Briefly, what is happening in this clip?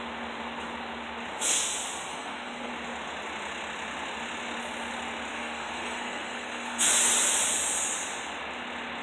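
A parked fire department tower ladder truck's engine idling with a steady hum, broken by sharp hisses of air let out of its air brake system.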